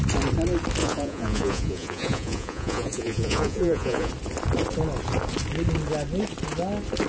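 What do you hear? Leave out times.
Footsteps on a dirt and gravel trail, with several people talking in the background.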